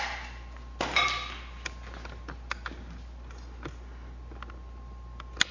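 Two short noisy bursts, at the start and about half a second in, then scattered light clicks and one sharp click near the end, over a steady low hum.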